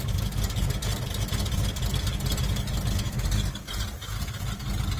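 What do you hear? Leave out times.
A Pontiac 455 V8 in a 1980 Trans Am idling with a steady, deep rumble.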